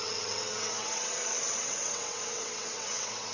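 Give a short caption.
Traxxas 2200kv brushless RC motors spinning up a 50-disc Tesla turbine runner: a few stuttering cogging clicks at startup.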